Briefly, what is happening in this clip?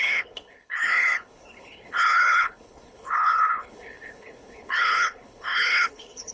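Animal calls repeated at a steady pace.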